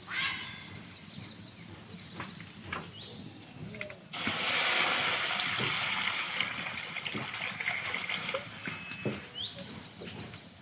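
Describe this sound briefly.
Water poured into an empty metal kadai.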